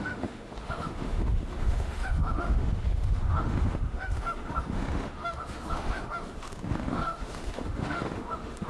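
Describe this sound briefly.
A flock of Canada geese honking continuously, many short calls overlapping.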